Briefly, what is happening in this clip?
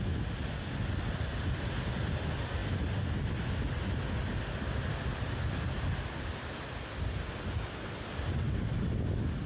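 Wind buffeting the microphone in irregular gusts over the steady wash of sea surf.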